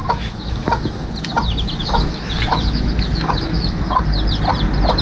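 Chicks peeping rapidly in short, thin, high cheeps, with a hen's short, low clucks every half second or so.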